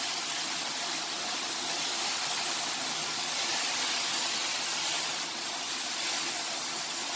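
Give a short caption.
Stick (shielded metal arc) welding: the electrode's arc hissing and crackling steadily, over a steady low hum.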